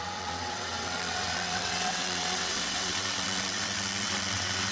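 Router spindle motor running with a whine that rises in pitch over the first couple of seconds and then holds steady, over a low hum. A straight bit is cutting box-joint slots into the end of a wooden board.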